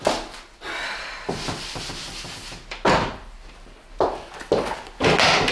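A handful of knocks and thuds, the two loudest about three seconds in and near the end, with a soft hiss between them: footsteps and furniture knocks as a person walks across a small classroom and sits down at a desk.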